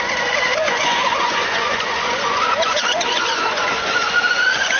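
Radio-controlled mono-hull racing boats running flat out, their motors giving a steady high-pitched whine that wavers in pitch, with one pitch rising near the end, over the hiss of spray.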